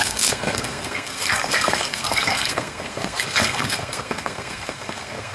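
Dry onion skin crackling as a red onion is peeled by hand, with a sharp click about half a second in, then water splashing as a hand dips into a steel bowl of water.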